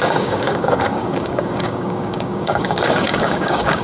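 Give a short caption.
Small plastic and metal model parts being handled and worked with a precision screwdriver: scattered light clicks, taps and scratches.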